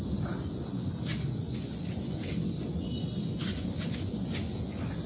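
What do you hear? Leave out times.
Steady high-pitched chorus of insects, such as crickets or cicadas, with scattered light clicks and rustles of leaves.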